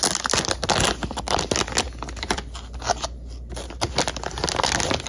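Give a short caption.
Clear plastic bag crinkling and rustling as a cassette Walkman is slid out of it, with scattered handling clicks. The crinkling comes in two dense spells.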